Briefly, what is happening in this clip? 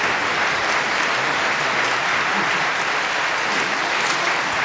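Audience applauding steadily.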